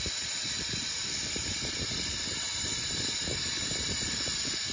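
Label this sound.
hiss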